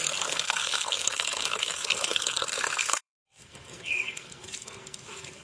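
Water splashing and sloshing in a metal bowl as hands stir and rub a batch of Ceylon olives to wash them. It cuts off sharply about three seconds in, leaving a much quieter stretch with a brief high chirp.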